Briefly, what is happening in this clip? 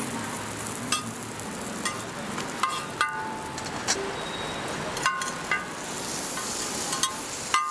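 Roti frying in oil on a flat round griddle, sizzling steadily.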